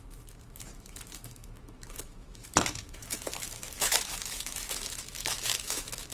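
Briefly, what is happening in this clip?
Foil trading-card pack wrapper crinkling and being torn open, with cards being handled.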